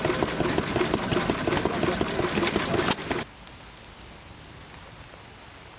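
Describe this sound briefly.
Amanco single-cylinder hopper-cooled stationary engine running with a steady, rhythmic beat.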